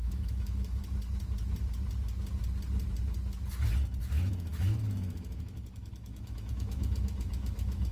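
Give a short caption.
1969 Opel Commodore's straight-six engine idling steadily on its two-barrel carburettor.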